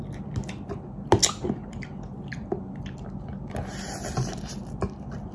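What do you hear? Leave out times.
A person eating instant noodles with a fork.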